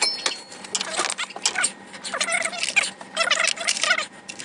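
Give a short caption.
Scattered metal clicks and clinks from a homemade bottle-jack ball joint press and its steel fixtures being worked and shifted under a vehicle's suspension.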